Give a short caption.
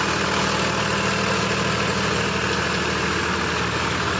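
Powertrac Euro tractor's diesel engine running steadily under load while driving a rotavator (rotary tiller) through the soil.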